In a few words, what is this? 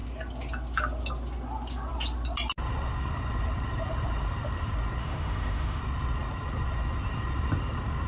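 cookware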